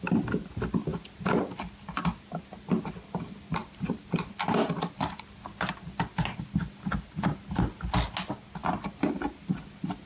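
Screwdriver turning screws into the plastic back cover of an alarm control panel, with irregular small clicks and taps of the tool and fingers on the plastic housing.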